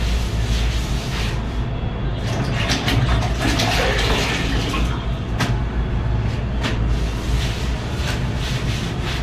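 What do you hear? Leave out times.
A floor cloth being rubbed by hand over a concrete floor, in repeated scratchy wiping strokes.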